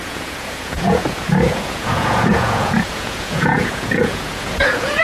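Pigs grunting in short, separate grunts, about six of them over four seconds, while the pigs roll about drunk on fermented grape-juice leavings.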